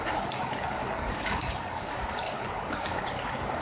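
Shiny ribbon rustling and crackling as hands fold and weave it, with a few short sharp ticks, the loudest about one and a half seconds in, over a steady hiss.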